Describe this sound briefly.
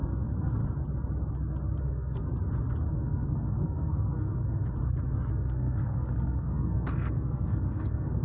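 A car driving at steady speed, heard from inside the cabin: a steady drone of engine and road noise.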